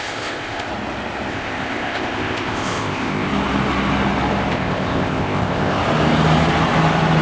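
A 12-inch Penncrest two-speed box fan with a 1.4-amp General Electric motor running on low speed: a steady rush of air over a low motor hum. It grows gradually louder, the hum stronger from about five and a half seconds in.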